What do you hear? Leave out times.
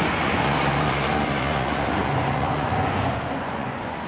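Jet engines of an Airbus A320 airliner on final approach, a steady loud drone.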